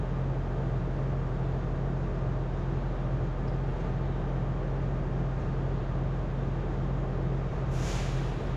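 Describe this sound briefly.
Tractor engine running at a steady speed, with a constant low hum.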